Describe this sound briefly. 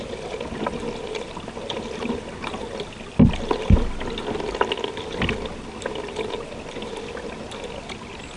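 Kayak being paddled on calm water: water trickling and dripping off the paddle beside the hull, with about six sharp knocks on the boat spread through, some in close pairs.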